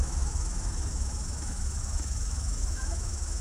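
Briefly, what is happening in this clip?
Steady, high-pitched chorus of insects singing outdoors.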